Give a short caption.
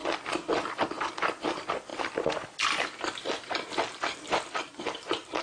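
Close-miked eating of instant black bean noodles topped with sliced braised pork trotters: dense, fast wet chewing and mouth smacking.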